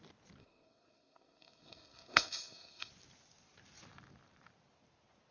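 A golf club striking a ball in a pitch shot played off pine straw: one sharp crack about two and a half seconds in, the loudest sound, with a brief swish just after it.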